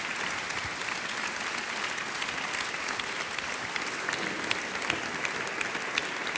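Audience applauding: many hands clapping at a steady level, cutting off abruptly at the very end.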